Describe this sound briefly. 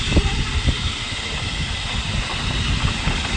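Mountain bike riding fast down a dirt singletrack: tyre and trail rumble with wind on the microphone, and a steady high whir running through most of the ride.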